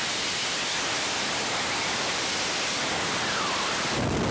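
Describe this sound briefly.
Freefall wind rush on a skydiver's helmet camera: a loud, steady roar of air.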